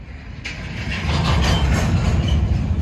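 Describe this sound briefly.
Loaded covered hopper cars of a freight train rolling past, the steel wheels on the rail making a steady low rumble with clatter.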